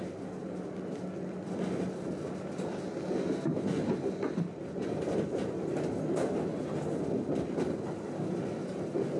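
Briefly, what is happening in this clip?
Train running, heard from inside the driver's cab: a steady low hum with a pitched drone that shifts now and then, and scattered sharp clicks and knocks.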